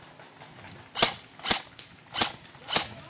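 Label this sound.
gunshot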